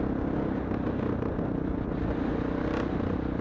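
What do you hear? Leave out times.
Motorcycle engine running at road speed, its pitch shifting with the throttle, with a few short hisses over it.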